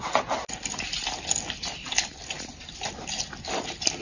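Mandarin half pressed and twisted by hand on a plastic reamer juicer: a slimy, wet squishing of pulp with juice dripping, in short irregular strokes.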